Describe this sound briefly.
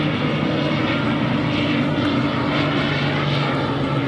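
ATR 42 twin-turboprop airliner flying low on final approach, its propellers and engines giving a steady low drone with a pulsing, shimmering noise above it.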